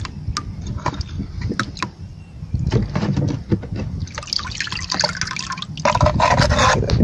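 Muddy water and silt pouring and dripping out of a tipped money box into a tub of water: scattered drips and small splashes at first, then two heavier spells of pouring and splashing in the second half.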